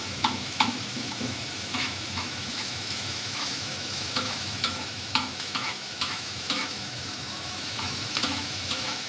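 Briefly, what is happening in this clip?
Chopped tomato, onion and green chilli sizzling in oil on a flat tawa griddle, with irregular sharp clicks of a knife blade tapping and scraping the griddle as the vegetables are stirred and chopped.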